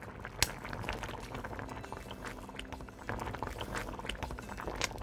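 Thick cheonggukjang (fermented soybean) stew with tofu boiling in a stainless steel pot, bubbling with many small pops and a sharper pop about half a second in. In the second half a spoon stirs through the stew.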